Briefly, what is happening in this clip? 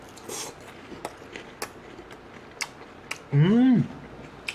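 Close-up chewing of a fried breaded pork cutlet: a run of crisp crunching clicks.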